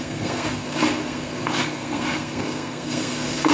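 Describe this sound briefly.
Silicone spatula pressing and dabbing a lachha paratha frying in a nonstick pan, giving a series of soft taps and scrapes over a faint steady hiss.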